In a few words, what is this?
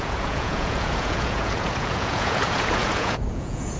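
river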